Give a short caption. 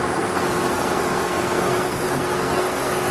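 Longtail boat's engine running steadily at cruising speed: a constant loud drone with a steady whine, over a broad hiss.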